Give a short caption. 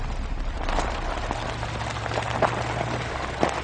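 Vehicle driving along a dirt track.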